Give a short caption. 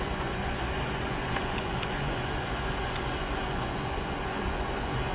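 Steady cockpit background noise of a jet in flight on approach, an even rush of air and engine noise with a faint constant hum.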